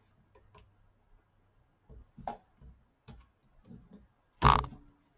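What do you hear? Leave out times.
Hard plastic clicks and knocks from a Stamparatus stamp-positioning tool as its hinged clear plate is swung and pressed down to stamp an envelope.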